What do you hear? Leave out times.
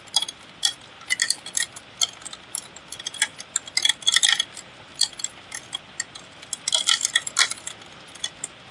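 Rain dripping onto a hard surface close to the microphone.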